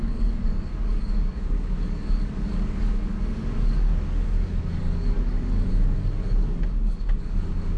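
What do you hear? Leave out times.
Nissan Patrol pickup's diesel engine running steadily under load as the truck climbs a steep hill, heard from inside the cab.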